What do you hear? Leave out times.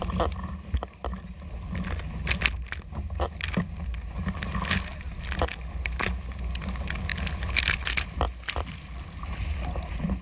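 Whitewater rushing and spraying around an outrigger canoe surfing a wave, picked up by a camera mounted low on the hull.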